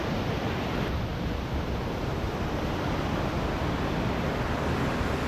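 Steady rushing roar of a large waterfall in monsoon flow, with wind rumbling on the microphone.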